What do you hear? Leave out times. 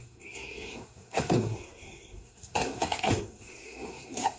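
Irregular clicks, knocks and scrapes of hands and a folding knife working at the nylon cover of a ballistic panel, probing a bullet hole to dig out a lodged bullet.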